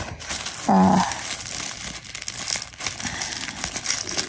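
Packaging crinkling and tearing as a subscription package is opened by hand, with a short vocal sound about a second in.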